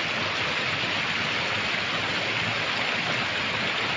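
Fast stream water rushing and foaming over rocks close by, a loud, steady rush.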